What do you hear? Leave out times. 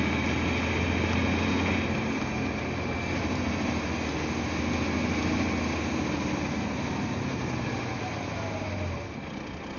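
A coach's Detroit Diesel Series 60 diesel engine heard from inside the cabin, running strongly with its pitch falling.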